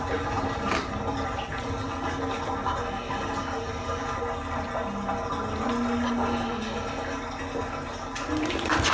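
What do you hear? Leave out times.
Low, steady water sounds in a bathtub as a wet American bully is washed.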